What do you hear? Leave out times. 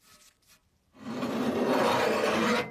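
A stiff-bristled hand brush scrubbing the wet, rusty steel of an axe head in quick back-and-forth strokes.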